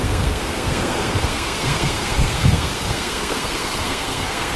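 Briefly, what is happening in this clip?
Small waves breaking and washing up a sandy shore.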